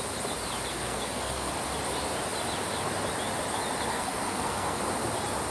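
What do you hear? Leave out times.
Steady summer rain shower falling on grass.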